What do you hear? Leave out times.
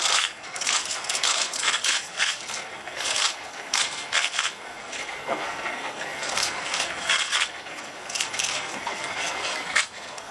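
HRP-4 humanoid robot's electric joint motors and gears running as it moves through poses: a dense clatter of mechanical clicks and rattles over a steady high whine.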